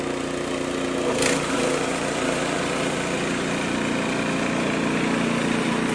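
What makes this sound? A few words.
snowblower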